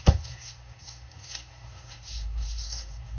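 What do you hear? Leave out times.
Hands pressing and smoothing paper collage pieces onto an envelope: soft paper rustling.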